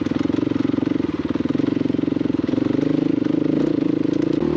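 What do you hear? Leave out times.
Dirt bike engine running under load on a rocky trail.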